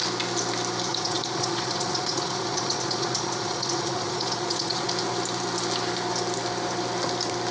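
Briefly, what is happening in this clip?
Salmon patties frying in a pan: a steady sizzle with many scattered small crackles and pops, over a low steady hum.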